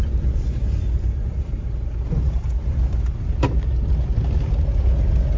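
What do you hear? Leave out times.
Steady low rumble of a car driving over a rough road, heard from inside the cabin, with a few short sharp knocks along the way.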